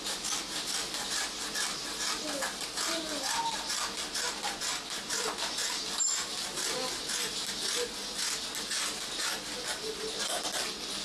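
Dressmaking scissors snipping through mikado fabric: a long, even run of quick, crisp cuts, one stroke after another, with a louder snip near the end.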